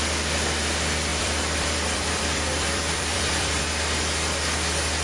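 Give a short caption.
Sawmill machinery running steadily: a loud low hum with a broad whirring noise over it, from the mill's band-saw machine.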